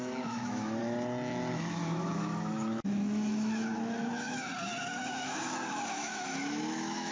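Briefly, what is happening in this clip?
Drift cars sliding through corners, engines revving hard with the pitch rising and falling and tyres squealing.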